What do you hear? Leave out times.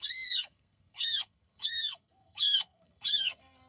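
Newborn kitten calling for its mother.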